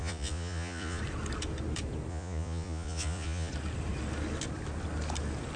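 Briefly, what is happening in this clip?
Scattered sharp clicks from a spinning fishing reel being handled, with the line worked into the reel's line clip, over a steady low rumble.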